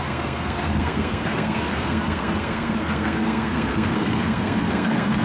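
OO gauge model train running on the layout: the locomotive's electric motor whirring and its wheels and the wagons rumbling along the track in a steady, even hum. The locomotive has no sound chip yet, so this is the model's own mechanical running noise.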